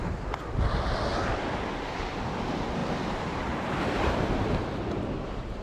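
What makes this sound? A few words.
ocean surf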